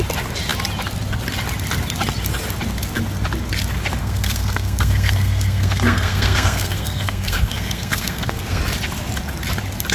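A Wonderfold wagon's wheels rolling over an asphalt path as it is pushed, with footsteps: a steady low rumble with irregular clicks and knocks. A brief voice sounds at the very start.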